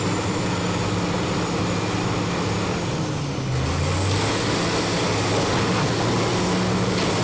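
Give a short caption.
Komatsu tracked hydraulic excavator's diesel engine running steadily as it works its bucket.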